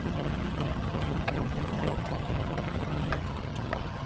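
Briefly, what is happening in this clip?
Motorcycle running on a rough, unpaved mountain road, a steady rumble with scattered sharp clicks and knocks throughout.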